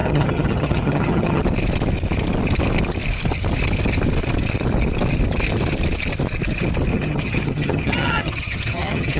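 Wind rushing over the microphone and a vehicle running as it keeps pace with a running bullock cart. A voice calls out briefly near the end.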